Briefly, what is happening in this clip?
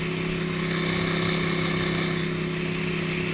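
Gator-Tail surface-drive mud motor pushing a jon boat.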